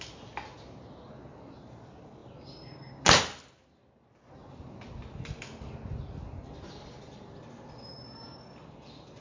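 A single shot from a .22 caliber foot-pump air rifle, a sharp crack about three seconds in as the pellet hits the glass-faced wall clock.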